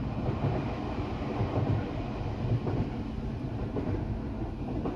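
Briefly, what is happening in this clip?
Eidan 8000 series electric commuter train running, a steady rumble of wheels on the rails.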